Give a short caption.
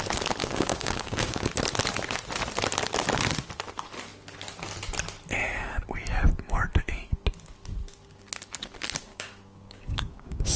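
Foil-lined crisp bag crinkled and squeezed by hand right at the microphone.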